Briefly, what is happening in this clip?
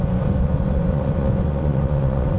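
Motorcycle engine running at a steady cruising speed, a continuous drone mixed with wind and road noise on the bike-mounted camera's microphone.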